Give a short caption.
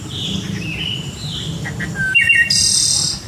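Birds chirping.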